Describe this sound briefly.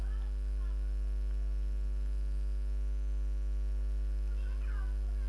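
Steady electrical mains hum, a low drone with many overtones that holds level throughout.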